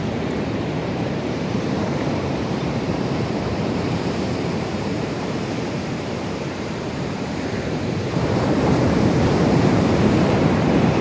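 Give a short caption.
Ocean surf: small waves breaking and washing up the beach as a steady hiss.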